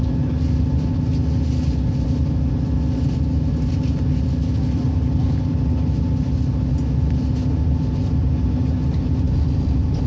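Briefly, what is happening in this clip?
Train running at speed, heard inside the passenger carriage: a steady low rumble with a steady hum over it.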